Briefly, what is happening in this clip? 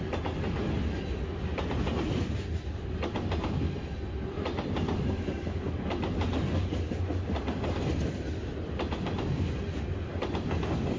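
Norfolk Southern manifest freight train rolling past, tank cars giving way to autorack cars: steady rumble of steel wheels on rail, with a constant run of clicks as the wheels cross rail joints.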